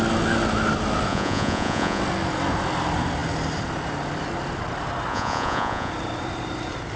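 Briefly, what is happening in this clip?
Motorcycle engine running on the move, over wind and road noise.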